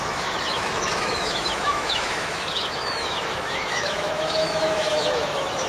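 Steady outdoor background noise with faint bird calls: scattered short chirps and one longer, lower call about four seconds in.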